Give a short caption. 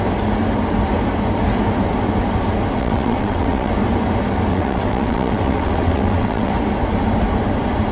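Steady low rumble of a moving vehicle, with a constant hum.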